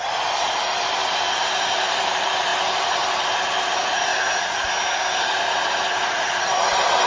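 Heat gun switched on and blowing steadily, a constant rush of air with its fan's hum, aimed at the air vent housing in a plastic dash facia to soften the glue holding the vent in.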